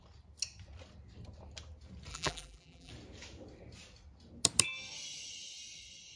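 Soft tapping and handling sounds, then two sharp clinks about four and a half seconds in, each followed by a high ringing that slowly fades over about two seconds, as of a hard object struck.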